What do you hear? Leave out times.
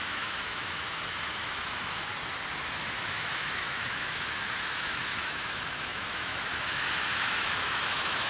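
Aerojet Rocketdyne RS-25 liquid hydrogen–liquid oxygen rocket engine firing continuously in a static hot-fire test: a steady, unbroken rushing noise with a deep rumble, swelling slightly now and then.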